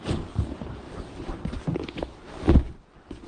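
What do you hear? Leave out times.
Footsteps and handling noises: irregular crunches and knocks.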